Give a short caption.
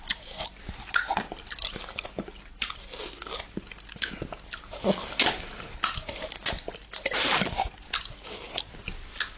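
Close-miked mouth sounds of a man drinking and licking milkshake from a plastic cup: many wet smacks and clicks of lips and tongue, with his tongue licking inside the cup.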